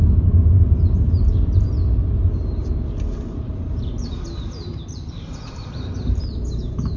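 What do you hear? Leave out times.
Low rumble of a car's engine and tyres that dies down as the car slows to a stop in traffic.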